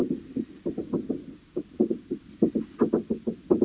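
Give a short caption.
Dry-erase marker writing on a whiteboard: a quick, irregular run of short scratchy strokes and taps as words are written out, with a few brief pauses between words.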